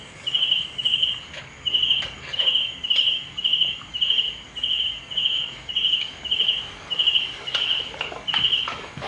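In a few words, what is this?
rooster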